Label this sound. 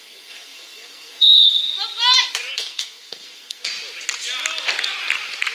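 whistle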